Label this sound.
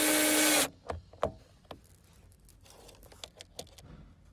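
cordless drill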